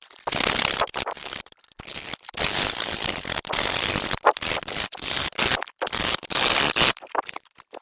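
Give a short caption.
Hand file rasping in short, irregular strokes along the edges of a freshly cut hole in a sheet-metal electrical enclosure, deburring the cut.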